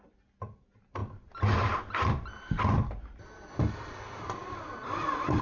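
Cordless drill driving screws up into a ceiling fan's mounting bracket. It runs in two short bursts, then in a longer steady run that grows louder and stops near the end, with a few small clicks of the bit and screw before it starts.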